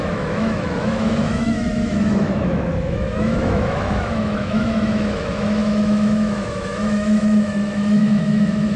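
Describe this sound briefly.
Motors and propellers of a 5-inch freestyle FPV quadcopter in flight, a whine of several tones at once wavering up and down as the throttle changes.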